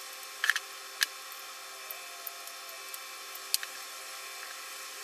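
Short metallic clicks and taps from a Holley carburetor's aluminium float bowl and its long bowl screws being handled and fitted: a double click a little under a second in, a sharper one just after, and a few lighter ticks later.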